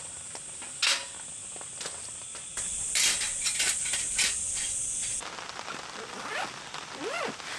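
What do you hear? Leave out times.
Metal camp cups, bottles and other gear clicking and knocking as they are handled and set down on a camp table and cooler, a dozen or so sharp clinks spread through.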